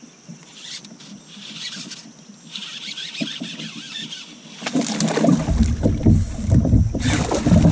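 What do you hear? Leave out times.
Noises of a fishing kayak on the water: a few sharp knocks against the hull.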